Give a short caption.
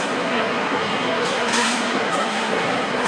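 Steady mechanical hum from the motor drive of a coil-winding rig turning a large Tesla coil secondary, with a couple of low steady tones and faint scattered ticks.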